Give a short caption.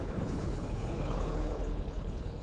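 Motorcycle engine and surrounding road traffic in a slow traffic jam: a steady noisy rumble of vehicles.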